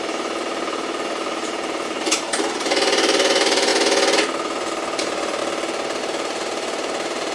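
Super 8 film projector running, its motor and film transport making a steady rhythmic clatter. About two seconds in it gives a few sharp clicks and turns louder and harsher for about two seconds, as a splice between scenes passes through.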